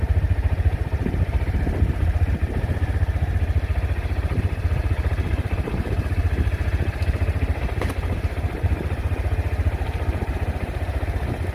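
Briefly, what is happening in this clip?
Wind buffeting the microphone.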